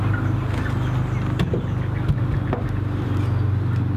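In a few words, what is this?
engine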